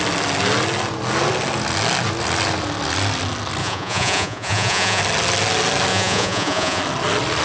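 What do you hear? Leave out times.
Several demolition derby trucks' engines running and revving at once, their pitch repeatedly rising and falling, over a rough low rumble.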